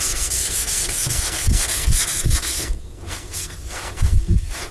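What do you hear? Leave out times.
A maroon Scotch-Brite pad scrubbed by hand over painted sheet metal in quick strokes, scuffing it so the new paint will bite.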